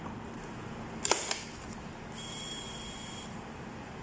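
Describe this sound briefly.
Supvan LP5120M thermal transfer label printer feeding and printing tape.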